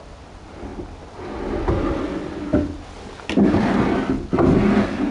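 Wooden drawers sliding open and shut, with scraping runs and several sharp knocks as they hit their stops; the loudest pulls come past the middle.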